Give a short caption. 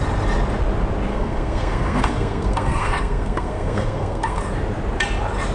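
Spoon clinking and scraping against a plate, a handful of sharp clicks over a steady low rumble of background noise.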